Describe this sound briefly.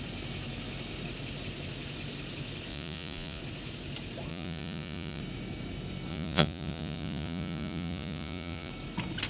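An engine idling steadily while a truck-mounted Ezyloader hive loader lifts and swings pallets of beehives. Four short sharp clanks from the loader and pallets are spread through the sound.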